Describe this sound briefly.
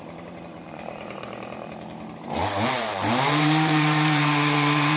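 Small MS170 two-stroke chainsaw idling between bursts of throttle.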